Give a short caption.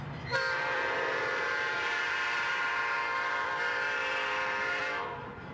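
Two EMD F40PH diesel locomotives rumble in on an Amtrak passenger train.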